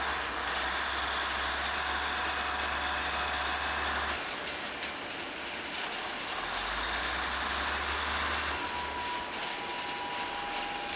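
FS Tigre-family electric locomotive hauling passenger coaches slowly over the station tracks: steady rumble and clatter of wheels on rail and pointwork. A low hum from the locomotive stops about four and a half seconds in, comes back for a couple of seconds and fades, while a thin wheel squeal rises from about the middle and the clatter grows louder near the end.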